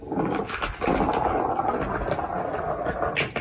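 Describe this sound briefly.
Cats playing with a plastic track-and-ball toy: stretches of rolling, rumbling rattle from a ball running around the track, broken by sharp clacks and knocks of paws striking the plastic.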